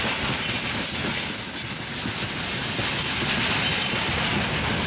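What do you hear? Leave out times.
Freight wagons of a passing train rolling by: a steady rumble and clatter of their wheels on the rails.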